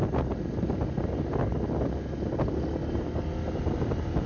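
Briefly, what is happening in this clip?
Wind buffeting the microphone on a moving motorbike, over the bike's engine running steadily at road speed.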